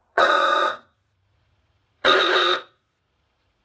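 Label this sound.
car horn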